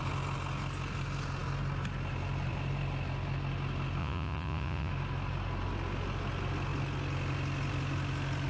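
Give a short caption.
LB7 Duramax 6.6-litre V8 turbodiesel idling steadily and evenly.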